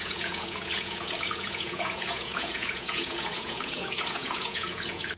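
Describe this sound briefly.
Tap water running steadily over an apple rubbed by hand and splashing into a stainless steel bowl in the sink.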